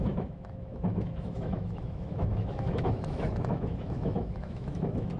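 Low, steady rumble with frequent knocks and rattles, the ride noise of a moving vehicle heard from inside.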